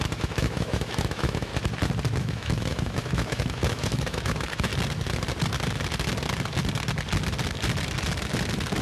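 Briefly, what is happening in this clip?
A Sanseverese-style fireworks battery (batteria): ground-laid chains of firecrackers going off in a dense, continuous rattle of loud bangs like machine-gun fire.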